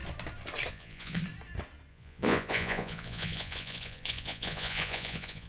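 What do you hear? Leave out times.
Foil football-card pack crinkling as it is handled and torn open by hand.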